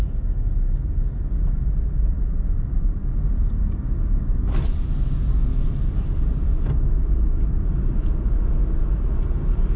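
Car driving on the road, heard from inside the cabin: a steady low rumble of engine and tyres. About halfway through, a sudden rush of hiss comes in and fades over about two seconds.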